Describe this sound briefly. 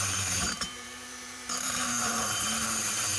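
Hand-held rotary pencil grinder running at high speed, its bit cutting inside a port of a two-stroke chainsaw cylinder.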